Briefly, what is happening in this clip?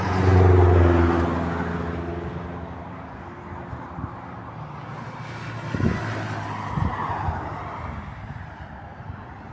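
Motorway traffic passing: motorcycles, cars and lorries go by one after another, their engine and tyre noise swelling and fading several times.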